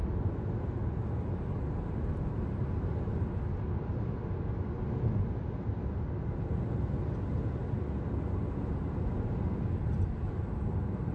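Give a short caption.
Steady road and engine noise of a car driving at speed on a highway, heard from inside the cabin as a constant low rumble.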